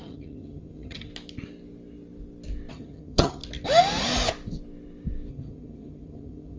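Cordless drill spinning briefly, well under a second, as its bit is run into a block of beeswax to lubricate it for drilling metal. A few light clicks of handling come before it, over a steady low hum.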